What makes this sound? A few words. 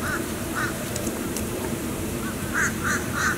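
turkey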